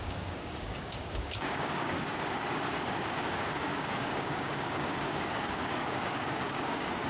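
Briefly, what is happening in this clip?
Steady rush of flowing water from a stream or waterfall.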